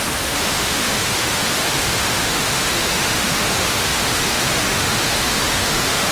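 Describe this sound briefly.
Steady, even rushing noise of airflow over the microphone of a camera mounted on the fuselage of a flying giant-scale model jet, growing slightly louder; no engine whine stands out above it.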